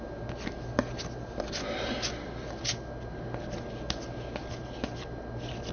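Trading cards being slid and flipped through by hand, making faint scattered clicks and rustles of card stock over a faint low hum.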